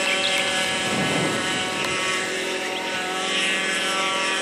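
Radio-controlled model airplane's motor and propeller running at a steady speed overhead: an even, unchanging drone with many overtones.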